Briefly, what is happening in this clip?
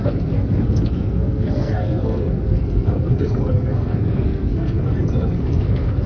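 Vande Bharat Express train running, heard inside the coach: a steady low rumble with scattered faint clicks.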